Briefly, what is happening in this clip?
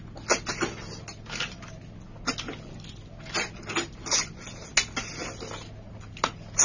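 Mouth sounds of eating snails by hand: many short, sharp sucks and slurps in irregular bursts as the snail meat is sucked from the shells, with smacking and chewing.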